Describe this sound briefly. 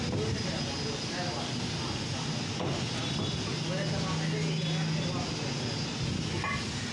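Butcher's cleaver chopping mutton on a wooden stump block.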